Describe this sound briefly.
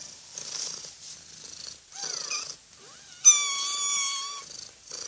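Cat purring in steady cycles, with five-week-old kittens giving short, high mews that fall quickly in pitch.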